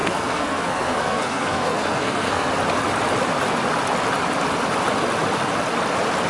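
Mountain creek rushing steadily over rocks: an even, unbroken rush of running water.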